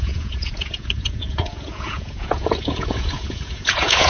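Hands groping in shallow muddy water, giving small splashes, drips and squelching clicks, with a louder splash about four seconds in.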